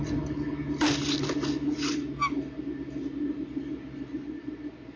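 Eagle nest camera microphone picking up a steady low hum with rustling noise, a loud burst of rustling about half a second in, and a short high-pitched chirp just after it.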